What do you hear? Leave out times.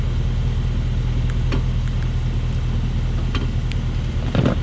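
Range Rover Sport's engine running at low speed as the SUV crawls over loose rock, with the tyres crunching and knocking on stones several times.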